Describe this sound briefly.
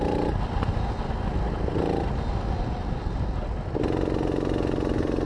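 Onboard sound of a 270cc, 9 hp kart engine, a single-cylinder four-stroke, running hard. Its pitch climbs slowly along the straights and drops away when the throttle is lifted for corners.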